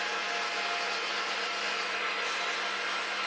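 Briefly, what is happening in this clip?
Metal lathe running steadily, its motor and drive giving an even hum and whine, while abrasive cloth is held against the spinning threaded workpiece to smooth it.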